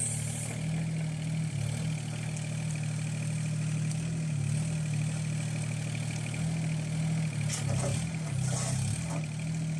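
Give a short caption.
Small Yanmar diesel engine of a Wombat 1300B mini excavator running steadily while the boom and tracks are worked, with a few brief changes in engine note under load.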